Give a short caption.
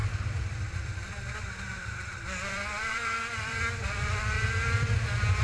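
Racing kart engine heard from onboard, revving up with a rising pitch out of each corner and falling away into the next, about half a dozen times, over a heavy low rumble.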